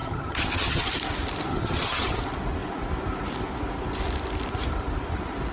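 Handling noise from unpacking camera accessories: plastic wrapping rustling and items being picked up and set down, in a few short bursts over the first half and once more a little past the middle, over a low steady rumble.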